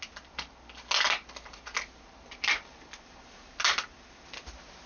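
Cloth rustling and brushing from a grey knit sweater moving right against the camera: three louder short scrapes, about a second or so apart, among a few small clicks.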